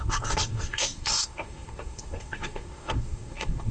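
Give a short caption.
Thick tomato ketchup simmering in a steel kadhai over a medium gas flame: irregular small pops and clicks as bubbles burst in the sauce.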